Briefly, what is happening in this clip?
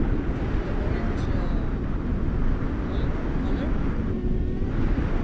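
Wind rushing over an action camera's microphone during paraglider flight: a steady, loud rumbling noise.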